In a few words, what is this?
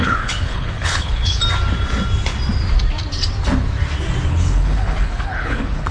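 bird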